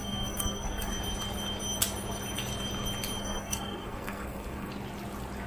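A hand mixing rice and dal on a plate: soft wet squishes and short clicks, one sharper click about one and a half seconds in. A faint steady high-pitched tone sounds underneath and stops about two thirds of the way through, over a low steady hum.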